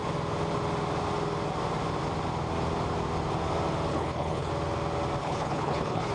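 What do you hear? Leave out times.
Aeronca Champion light plane in flight, its small flat-four air-cooled engine and propeller droning steadily, heard inside the cabin.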